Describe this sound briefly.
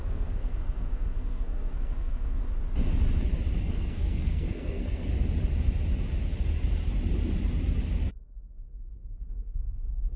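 Steady low rumble of a passenger ferry's engines and hull vibration at sea, heard in several short clips joined by abrupt cuts.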